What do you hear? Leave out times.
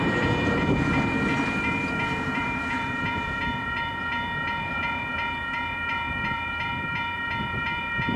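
Grade-crossing warning bell ringing steadily over the fading low rumble of a passed freight train.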